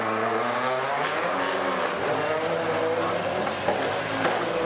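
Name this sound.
rally car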